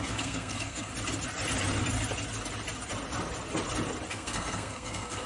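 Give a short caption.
Suzuki Samurai's four-cylinder engine started with its valve cover off and rocker arms exposed.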